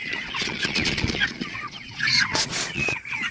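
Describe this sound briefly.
A flock of chickens penned in a chicken tractor, many birds calling at once in a steady overlapping chatter of short high calls.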